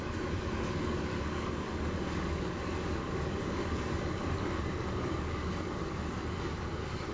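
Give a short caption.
Tasrail diesel locomotives TR16 and DQ 2008 running as they haul a container train over a bridge: a steady, loud low engine drone, with a few rail clicks from the wheels.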